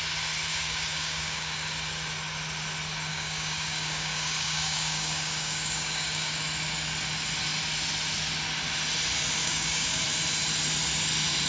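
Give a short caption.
Cessna 750 Citation X's twin rear-mounted Rolls-Royce AE 3007 turbofans at taxi power: a steady jet whine over a low hum.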